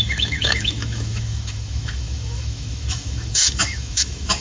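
Aerosol can of WD-40 spraying through its straw in short hissing spurts: a loud one about three and a half seconds in and a briefer one soon after. The penetrating oil is being worked under a distributor rotor seized with rust.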